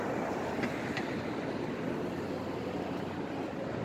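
City street ambience: a steady wash of traffic noise, with two light clicks about a second in.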